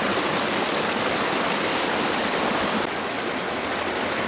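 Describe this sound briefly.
Water rushing and splashing over rocks in a small waterfall cascade, a steady loud rush.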